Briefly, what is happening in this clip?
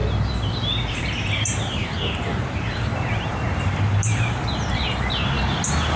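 Outdoor ambience of birds chirping in quick, repeated short notes.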